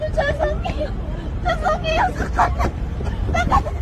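A high-pitched voice calling out in several short phrases over a steady low rumble of a car or street traffic.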